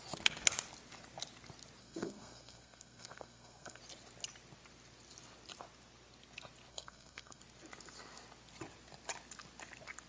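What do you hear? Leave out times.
A hairless Xoloitzcuintli dog eating chopped vegetables and kibble from a ceramic bowl. The dog is old and has only its four fangs left. There is steady crunching and chewing with many small clicks, and a few louder knocks.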